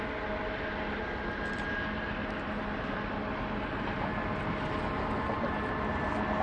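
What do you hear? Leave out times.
Union Pacific freight train with diesel locomotives running by.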